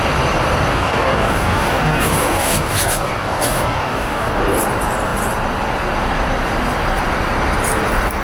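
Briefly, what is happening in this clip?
Street traffic ambience: a steady rumble of passing trucks and cars.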